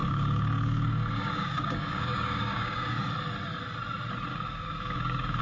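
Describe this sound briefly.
Motorcycle engine running while the bike is ridden, its pitch rising and falling several times with the throttle and gear changes, picked up by a camera mounted on the bike.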